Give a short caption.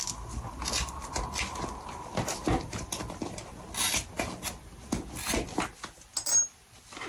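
Scissors snipping through a handbag's leather strap tabs in short repeated cuts.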